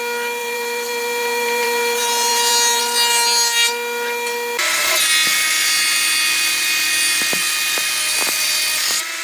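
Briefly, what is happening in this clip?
Woodworking jointer running with a steady hum.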